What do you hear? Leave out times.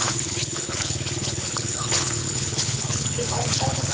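Footsteps crunching and crackling through dry leaf litter, in many short irregular crackles, over a steady low hum.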